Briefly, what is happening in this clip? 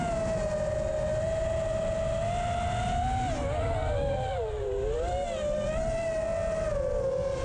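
FPV freestyle quadcopter's motors and propellers whining in flight.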